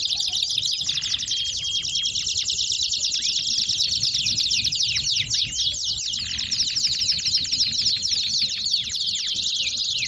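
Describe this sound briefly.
Several domestic canaries singing at once: a dense, unbroken chorus of fast high-pitched trills and rolling phrases, with the odd short held whistle.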